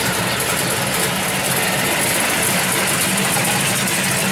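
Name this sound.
car engine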